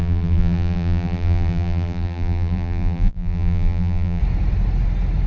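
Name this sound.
car interior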